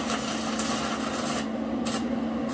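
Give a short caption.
Electric arc welding on a steel bracket: the arc crackles and sizzles steadily, with a few short breaks where the arc stops and restarts, over a steady low hum.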